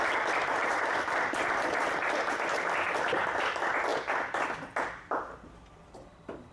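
Audience applauding, a dense run of clapping that thins out to a few last separate claps about five seconds in.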